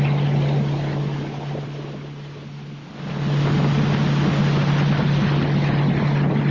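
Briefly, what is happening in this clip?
Small fishing boat's motor running steadily under way, a constant low hum.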